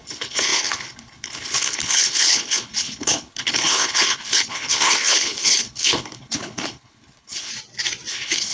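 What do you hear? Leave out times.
A cardboard cornstarch box being torn open and the paper wrapping inside peeled back and crumpled.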